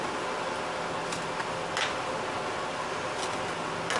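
Wire cutters crimping and snipping around the rim of an empty aluminum aerosol can to free its steel top: a few sharp snips, the loudest about two seconds in and a quick double snip near the end. A steady low hum runs underneath.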